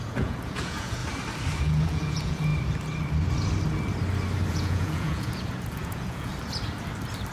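Outdoor street ambience: a low rumble, like passing traffic, swelling through the middle, with scattered light taps.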